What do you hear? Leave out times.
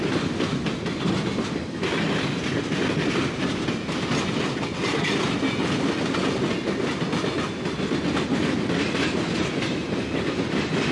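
Freight cars, open gondolas and boxcars, rolling steadily past, their steel wheels clicking and rattling over the track in a continuous rumble.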